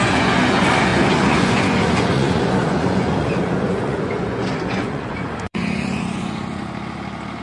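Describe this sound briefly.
Diesel farm tractors hauling heavily loaded sugarcane trolleys past on a road, engines running steadily under load.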